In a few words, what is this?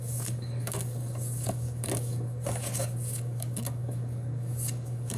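trading cards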